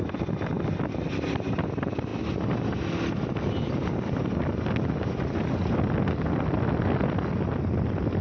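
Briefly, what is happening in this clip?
Steady wind rushing over the microphone of a moving Honda motorcycle, with the bike's engine running underneath.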